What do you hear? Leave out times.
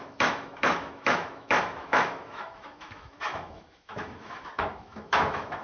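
Hammer driving nails into the roof of a bamboo-framed hut, most likely fixing corrugated metal roofing sheets.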